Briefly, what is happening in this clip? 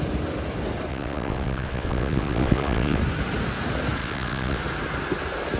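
City street ambience: road traffic running past.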